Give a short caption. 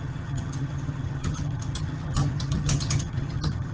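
Typing on a computer keyboard: irregular runs of key clicks as a name is entered, over a steady low hum.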